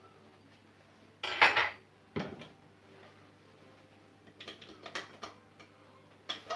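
Frying pan and cooking utensils clattering on an electric stove: a loud clatter about one and a half seconds in, a sharp knock shortly after, then a run of lighter clinks and taps near the end.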